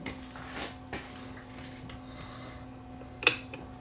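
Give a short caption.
Scattered light clicks and taps of small metal and plastic parts being handled in a Technics SL5200 turntable's mechanism.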